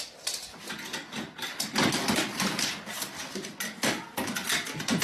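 Irregular sharp clicks and knocks in a small room, a few a second, with louder knocks about two, four and four and a half seconds in.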